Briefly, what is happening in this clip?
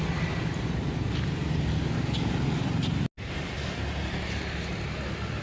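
Street ambience dominated by a steady, loud traffic rumble.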